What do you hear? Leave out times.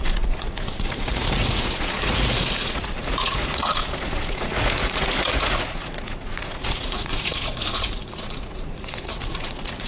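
Plastic zip-top bag rustling and crinkling as crushed Oreo crumbs are shaken out of it into plastic cups, with light scattered taps and pattering.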